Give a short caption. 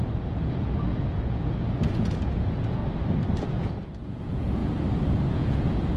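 DAF XG+ truck cruising at motorway speed, heard from inside the cab: a steady engine drone under tyre and wind noise.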